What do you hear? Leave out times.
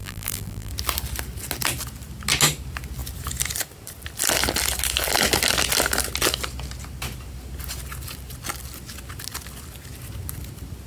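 Plastic piping bag crinkling and crackling as it is squeezed and crumpled to pipe slime out.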